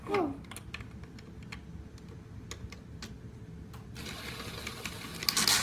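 Battery-powered toy mini drill whirring as it drives a plastic bolt, starting in the last second and a half, after a few light clicks of plastic parts being handled.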